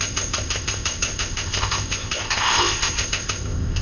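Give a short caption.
Hand wire whisk beating powder and a little cold water in a glass measuring cup, the tines clicking rapidly and evenly against the glass.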